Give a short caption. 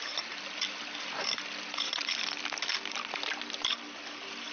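Shallow woodland stream trickling steadily over rocks.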